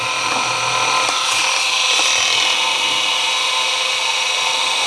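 Sony WM-10 Walkman cassette player running in play: a steady mechanical whine with several held tones.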